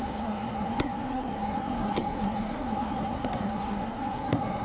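A steady high-pitched whine, with four faint clicks from metal multimeter probe tips being handled against the battery terminals.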